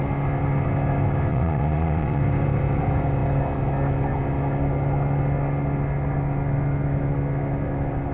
Sollefteå, Sverige - Fishing with net in the river
On the World Listening Day of 2012 - 18th july 2012. From a soundwalk in Sollefteå, Sweden. Some fishing from boats and the opposite shore (1 people in the boat and three people on the shore, fishes with a net in the river Ångermanland, in swedish this old traditional way of fishing in the river is called "dra not" in Sollefteå. WLD
Sollefteå, Sweden, 18 July 2012